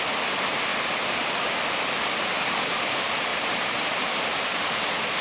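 Steady rushing of a large whitewater river rapid, water churning and pouring over rocks without a break.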